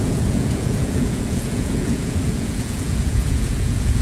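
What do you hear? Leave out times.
Thunder rumbling low and long, with steady rain falling.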